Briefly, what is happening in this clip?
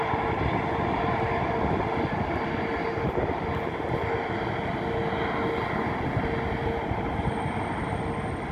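Airbus A380-842's four Rolls-Royce Trent 900 turbofans at taxi power.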